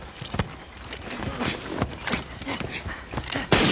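Uneven knocking footsteps of boots on wooden steps and boards, about two or three a second. A sudden loud burst of noise cuts in near the end.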